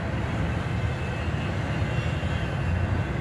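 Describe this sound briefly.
Double-stack intermodal well cars of a Union Pacific freight train rolling past, a steady low rumble and rattle of steel wheels on the rails.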